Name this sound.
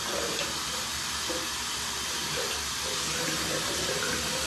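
water tap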